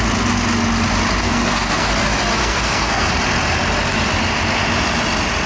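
Double-decker bus driving past close by and pulling away, its steady engine hum strongest in the first two seconds, over street traffic noise.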